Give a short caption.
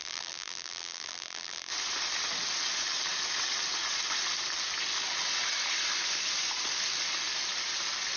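Small fish frying in hot oil in a saucepan: a steady sizzle. A wooden spoon gives a few light knocks as the pieces are moved about.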